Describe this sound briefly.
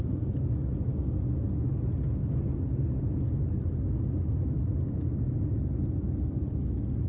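Steady low rumble of cabin noise inside a Boeing 787 Dreamliner, from its two GEnx-1B engines and the air rushing past the fuselage.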